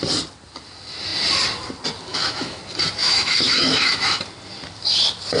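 A knife sawing through raw pork fat and rind on a wooden cutting board: irregular rasping, scraping strokes, with a sharp knock near the end.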